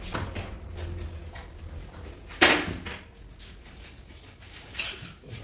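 A large floor tile being laid onto a bed of combed tile adhesive: one loud thump about two and a half seconds in as it comes down, and a smaller knock about five seconds in while it is pressed into place.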